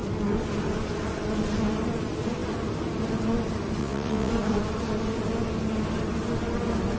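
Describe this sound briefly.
A crowd of honeybees buzzing at the entrance of a hive as they fly in and out: a steady, unbroken hum of many wingbeats.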